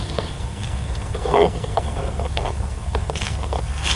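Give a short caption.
A plastic bottle and a cardboard disc being handled over a hole in sandy soil: scraping and several sharp taps as the bottle is lifted and set back down.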